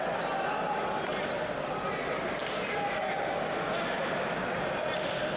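Hand-pelota rally: the hard ball smacks sharply off players' bare hands and the frontón walls, about once every second or so, over a background of crowd voices.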